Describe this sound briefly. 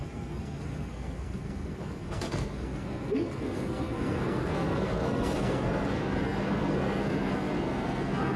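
New York City subway train noise: a steady rumble with a low hum that carries on through the platform and stairway.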